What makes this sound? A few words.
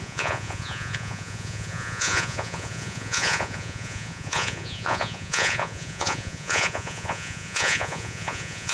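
wok stir-frying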